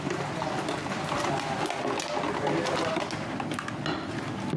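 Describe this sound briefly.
Irregular sharp clicks and taps of mantis shrimp moving against a basin.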